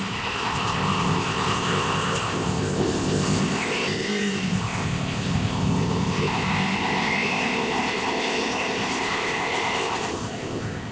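A vehicle engine revving up and easing back three times, under a dense rushing noise. The sound drops away suddenly just before the end.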